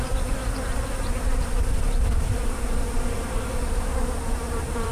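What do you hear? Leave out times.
Insects buzzing steadily in summer riverbank vegetation.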